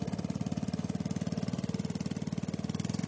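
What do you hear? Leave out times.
Small engine running steadily with a pulsing, knocking beat.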